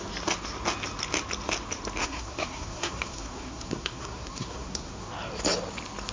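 Close-miked mukbang chewing of a mouthful of beshbarmak, boiled meat and soft flat noodles, as a run of small wet mouth clicks and smacks.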